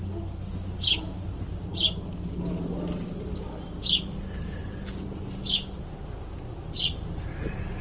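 A small bird chirping repeatedly: six short, high, downward-sliding chirps spaced a second or more apart, over a faint steady low hum.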